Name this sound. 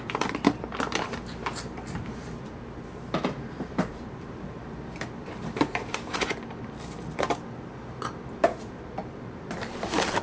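faucet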